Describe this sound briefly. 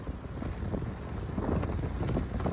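Wind from an EF2 tornado buffeting the microphone: a loud, steady, dense low rumble of wind noise.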